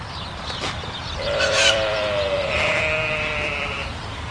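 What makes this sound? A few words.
livestock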